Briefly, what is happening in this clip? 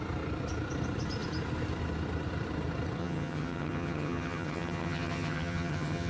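A steady engine hum, like a motor idling, with a hiss over it.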